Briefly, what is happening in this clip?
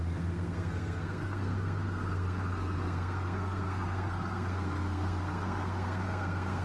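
Diesel engines of heavy road-construction machinery running steadily.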